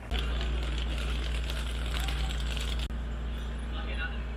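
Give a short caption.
Street ambience of indistinct voices from people walking past and sitting at café tables.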